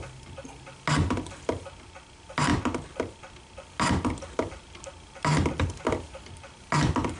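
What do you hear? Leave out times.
Shop-built hand shaper worked by hand, its ram stroking back and forth as the tool bit takes passes in a 1018 steel block to deepen a key slot.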